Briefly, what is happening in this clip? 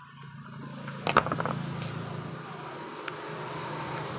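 A few light clicks and taps of small plastic switch parts being handled.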